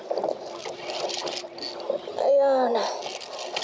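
Rustling handling noise with water sounds and a faint steady hum, broken by one excited shout falling in pitch about two and a half seconds in, while a fish is being fought on rod and line.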